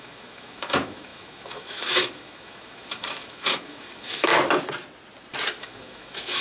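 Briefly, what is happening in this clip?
Knife blade cutting leather along a metal ruler on a wooden board.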